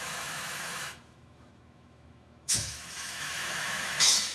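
Water and trapped air hissing and spraying out of an open pipe of newly pressurized plumbing into a bucket as the air is bled from the lines. The flow cuts off about a second in, then comes back with a sudden thump and surges louder twice near the end.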